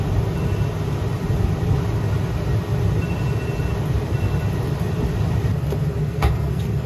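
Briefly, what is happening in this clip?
Commercial Chinese kitchen noise: a steady low roar of gas wok burners and the extractor fan, with occasional clanks and scrapes of cooking utensils on a wok.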